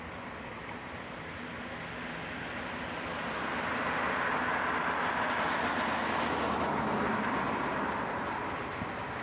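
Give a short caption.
Class 37 diesel locomotive 37425's English Electric V12 engine opened up to full power, its heavy beat growing louder as it approaches.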